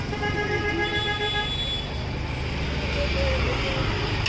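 Street traffic rumble with a vehicle horn held steadily for about the first two seconds. A couple of sharp clicks come near the end.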